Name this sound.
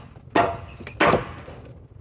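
goat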